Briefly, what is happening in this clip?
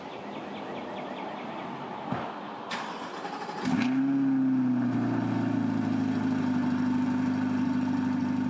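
Chevrolet C8 Corvette's 6.2-litre LT2 V8 on a cold start.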